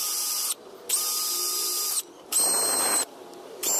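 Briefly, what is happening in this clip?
Cordless drill with a stepped bit boring holes in white PVC pipe.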